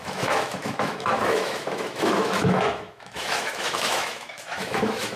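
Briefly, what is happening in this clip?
Cardboard box and plastic-bagged parts of a dual-flush toilet kit being unpacked by hand: irregular rustling and crinkling, with a few sharper handling knocks.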